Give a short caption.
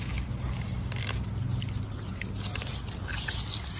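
A dog biting and chewing at a pile of fresh green leaves and stems: irregular crunches and leafy rustles.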